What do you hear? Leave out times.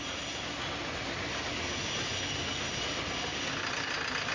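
Loud, steady machinery running.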